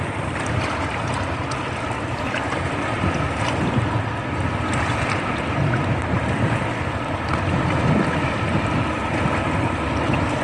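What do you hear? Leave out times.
Engine of the passenger ship KL Laksamana Malahayati droning steadily across the water as the ship moves away.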